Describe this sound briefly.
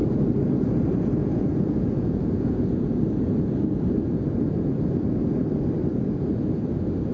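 Cabin noise of a Boeing 737-300 rolling out on the runway after landing.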